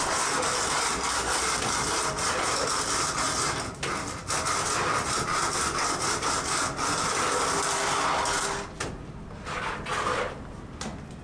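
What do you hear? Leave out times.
A saw cutting wood by hand in a steady run of quick rasping strokes.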